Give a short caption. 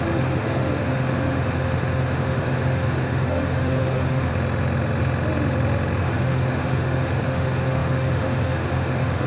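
JCB 3DX backhoe loader's diesel engine running steadily while the backhoe arm works.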